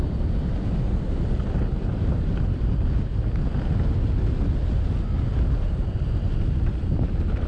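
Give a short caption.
Wind buffeting the microphone of a camera on a mountain bike riding fast down a grassy track: a steady, loud, low rush that goes on throughout, with the tyres rumbling over the ground underneath.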